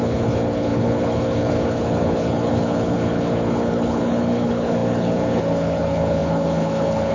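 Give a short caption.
Boat's outboard motor running at a steady trolling speed, with a constant engine note.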